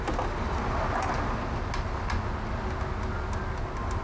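Light, irregular clicks and taps from hands handling cables and connectors inside a metal PC chassis, over a steady low hum.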